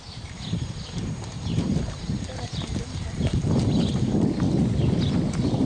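Hoofbeats of a ridden horse on a sand arena, muffled footfalls that grow louder in the second half as the horse comes closer.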